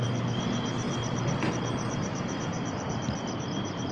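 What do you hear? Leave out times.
Night-time crickets chirping: a steady high trill with a fast, evenly pulsed chirping over it, above a low steady hum.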